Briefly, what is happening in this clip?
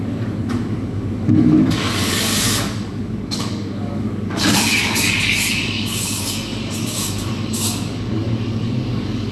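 Espresso machine and bar work.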